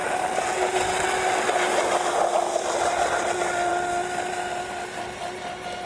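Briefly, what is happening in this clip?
Brushless electric motor of an AquaCraft Lucas Oil RC catamaran, run on a 4S LiPo, whining at a steady high pitch as the boat runs at speed across the water.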